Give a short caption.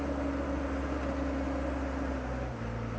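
Diesel engine of a JCB 714 articulated dump truck running, its revs stepping up and down as it backs onto the dam and tips its load of dirt.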